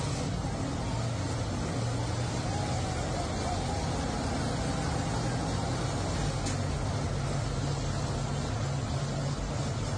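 A motor vehicle's engine running steadily, a constant low rumble, with faint voices underneath.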